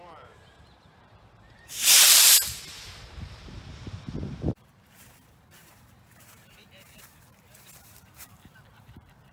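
Model rocket's A8-3 black-powder motor firing at liftoff: a loud rushing hiss lasting under a second, about one and a half seconds in.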